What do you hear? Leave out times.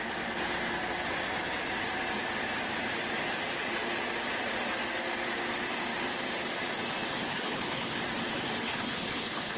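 Used Cummins ISX15 inline-six diesel engine running steadily on a test stand, out of the truck. It runs evenly, with no misses or knocks showing.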